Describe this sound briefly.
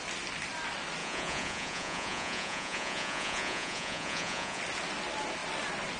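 Heavy rain beating down steadily, with runoff pouring in streams off a tiled roof edge.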